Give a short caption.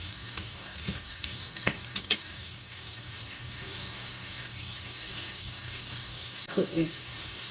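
Slices of gyro meat sizzling in rendered fat in a cast iron skillet, a steady frying hiss, with several sharp clinks and scrapes from a slotted metal spatula working the slices in the pan.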